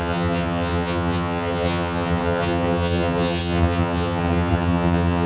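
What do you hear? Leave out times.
Small metal router parts, a template guide and its adapter ring, clicking and clinking lightly as they are handled and fitted together by hand. The light clicks are scattered.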